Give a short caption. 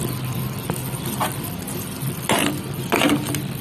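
Boiling sugar syrup with mango pulp in a steel pan, stirred with a steel spoon.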